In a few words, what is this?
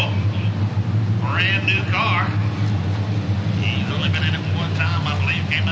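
race cars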